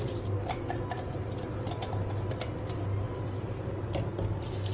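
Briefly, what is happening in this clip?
Water running from a tap into a sink.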